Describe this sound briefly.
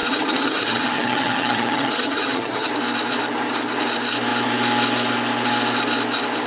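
Drill press motor running with a steady hum while its bit bores through an oak wheel.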